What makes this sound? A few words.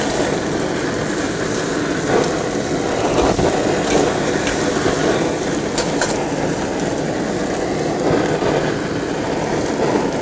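butane torch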